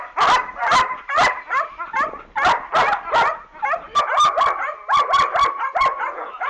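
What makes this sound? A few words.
puppy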